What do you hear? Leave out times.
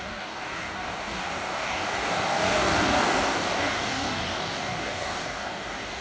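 JR EF66 electric locomotive passing at close range.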